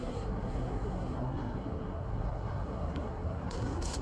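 Steady low rumble of highway traffic on the bridge overhead, echoing under the concrete deck. From about three and a half seconds in, a run of short crackles as leafy plants brush and rustle against the camera.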